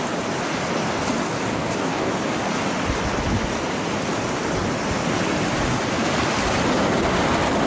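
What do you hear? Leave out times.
Rushing whitewater of a river rapid, heard from the kayak, with water splashing over the boat and camera.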